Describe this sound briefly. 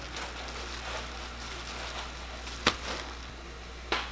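Deep-frying fish cakes sizzling steadily in a tray of hot oil, with a few sharp clicks and knocks of utensils at intervals.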